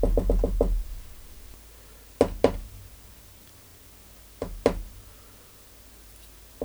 Sound effects > Other
knocking table used in a card game video